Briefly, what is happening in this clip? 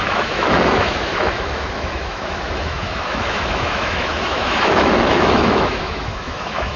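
Sea waves breaking and washing up a pebble beach, four louder surges between a steady wash of surf, with wind rumbling on the microphone throughout.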